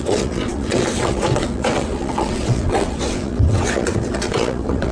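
Plastic shoe box lid being pressed and worked down over a full box: a scatter of light plastic clicks and knocks, with one duller thump a little past the middle.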